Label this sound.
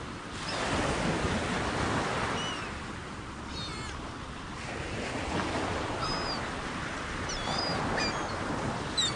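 ocean waves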